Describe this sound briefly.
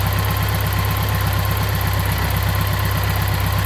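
BMW K100's inline four-cylinder engine idling steadily while its intake vacuum is read on a manometer to balance the throttle bodies.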